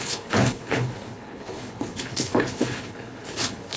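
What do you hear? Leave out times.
Baking parchment rustling and crinkling on a metal baking tray as hands press and smooth a sheet of rolled yeast dough over it, with irregular soft rustles and taps.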